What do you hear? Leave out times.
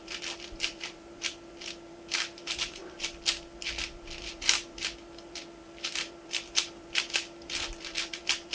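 Layers of a plastic 4x4 Rubik's-type cube being turned quickly by hand as it is scrambled: irregular runs of sharp plastic clicks and clacks, over a faint steady hum.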